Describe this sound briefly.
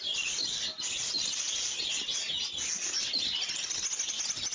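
A flock of caged budgerigars chirping and chattering continuously, many voices overlapping at once.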